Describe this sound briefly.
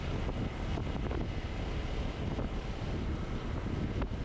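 Wind rushing over a GoPro's microphone at road speed, over the steady running of a motorcycle engine. Faint pitched hums come and go in the noise.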